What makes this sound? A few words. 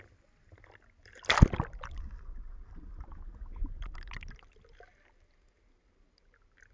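water splash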